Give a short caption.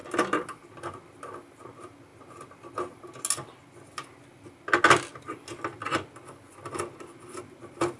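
Scattered clicks and clinks of metal hand tools: nut drivers being handled and turned on the small nuts that hold a metal cover plate down on a circuit board.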